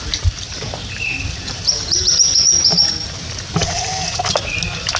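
A quick run of about eight high chirps near the middle, from a small animal, with a few short lower calls and scattered clicks around it.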